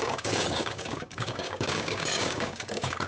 Utensils drawer - rummaging and searching.